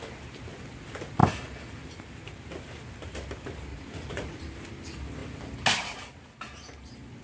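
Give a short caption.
Throwing knives striking a wooden log-slice target.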